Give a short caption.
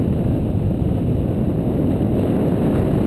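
Steady wind rushing over an action camera's microphone held out on a pole during a tandem paraglider flight, a dense low rumble with no pauses.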